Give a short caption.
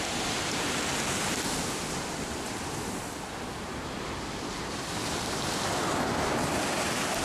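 Sea waves washing onto the shore.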